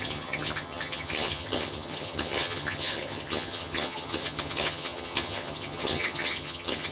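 Peanuts roasting in hot oil in a metal kadai, stirred with a metal slotted ladle that scrapes and clinks against the pan in irregular strokes, over a light frying sizzle.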